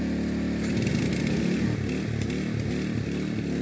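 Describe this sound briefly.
Small gasoline engine driving a water pump for jet-drilling a well, running steadily.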